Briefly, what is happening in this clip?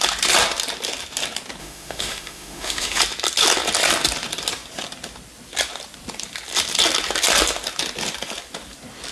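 Shiny wrappers of Panini Status basketball card packs crinkling and tearing as packs are ripped open one after another.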